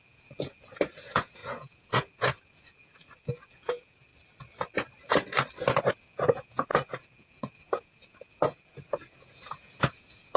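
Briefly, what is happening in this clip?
Wooden spatula stirring and turning thick fufu dough in a metal pot: irregular knocks and clacks against the pot, coming in flurries with short pauses.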